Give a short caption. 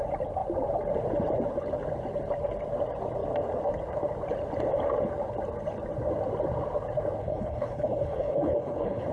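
Underwater pool ambience: a steady hum with scattered sharp clicks and knocks.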